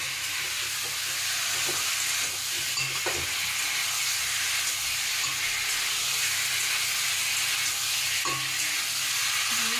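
Boiled potato pieces sizzling in spiced oil in an aluminium kadai, a steady frying hiss, with a metal spatula now and then clicking and scraping against the pan as they are stirred.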